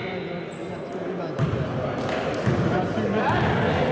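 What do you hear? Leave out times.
Basketball bouncing and being dribbled on a hardwood gym floor, with indistinct shouts from players, echoing in a large gymnasium.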